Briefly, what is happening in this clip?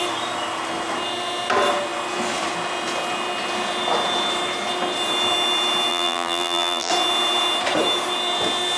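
Electric motor and hydraulic pump of a Scorpion 900 mini excavator running with a steady whine as the boom and bucket work, with a few sharp knocks and scrapes of the bucket in the dirt.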